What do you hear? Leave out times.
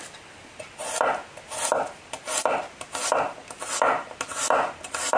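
Kitchen knife and cleaver slicing garlic cloves and lime leaves on a wooden end-grain chopping board.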